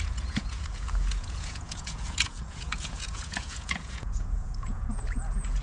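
Wind buffeting the microphone with a steady low rumble, over a run of sharp clicks, rustles and light splashes as a caught fish is landed and handled. A few short high chirps come about five seconds in.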